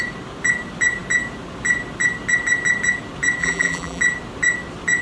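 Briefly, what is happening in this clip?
Oven control-panel keypad on an electric range beeping as the oven timer is set.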